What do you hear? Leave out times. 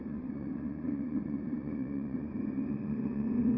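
Triumph Tiger 800XC's three-cylinder engine running at low speed.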